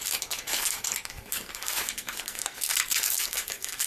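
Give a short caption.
Plastic biscuit wrappers crinkling as hands pick up, squeeze and turn the packets over: a near-continuous crackle with a few short pauses.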